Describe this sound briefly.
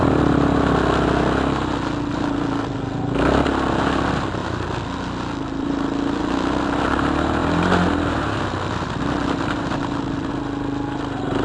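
Four-stroke single-cylinder ATV engine pulling along a dirt trail, its pitch rising and falling with throttle and gear changes, with brief let-offs.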